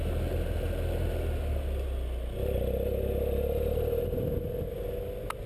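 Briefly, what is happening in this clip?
BMW 798 cc parallel-twin adventure motorcycle engine running under way on a gravel track, heard from a helmet-mounted camera, with gravel crunching and clattering under the tyres.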